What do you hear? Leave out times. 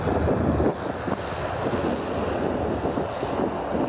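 Jet airliner engines running loudly.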